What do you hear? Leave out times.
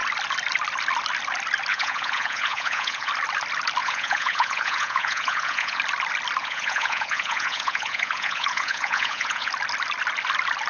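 Small stream flowing steadily, a continuous gentle babble of running water with fine trickling detail.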